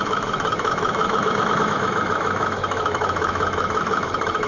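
An engine idling, a steady mechanical drone with an even hum that does not change.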